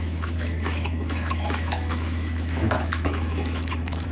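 A person chewing a mouthful of shrimp ceviche on a crisp tostada, with faint scattered crunches and mouth clicks over a steady low hum.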